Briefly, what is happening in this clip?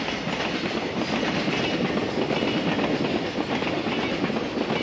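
Container freight train passing close by, its wagon wheels knocking over the rail joints in a steady rhythm.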